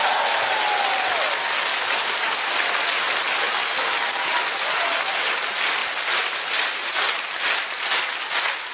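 Studio audience applauding, the clapping falling into a steady rhythm in unison over the second half.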